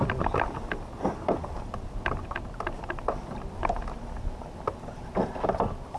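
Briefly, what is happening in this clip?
Choppy water slapping against a fishing kayak's hull in irregular splashes, over a low steady rumble.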